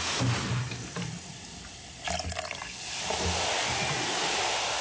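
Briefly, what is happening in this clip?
Baking soda and vinegar fizzing and foaming as the mixture is stirred with a long-handled tool. Steady fizzing.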